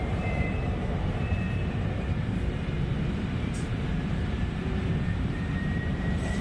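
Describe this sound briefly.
Kinki Sharyo SLRV light-rail car running on elevated track, heard from inside the cabin: a steady rumble of wheels and running gear with a faint high whine that slowly shifts in pitch.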